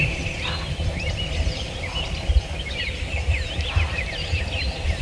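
Birds calling and singing at dusk: many short overlapping chirps and whistles, over a low rumble on the microphone that eases about half a second in.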